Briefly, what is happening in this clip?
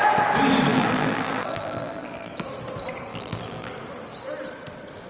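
Live basketball game sound in an arena: a ball bouncing on the hardwood court amid voices from players and spectators.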